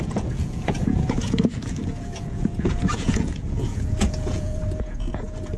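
Wind rumbling on the microphone outdoors in snow, with scattered knocks and scuffs of the phone being handled and footsteps on a slushy driveway. A faint steady whine joins about four seconds in.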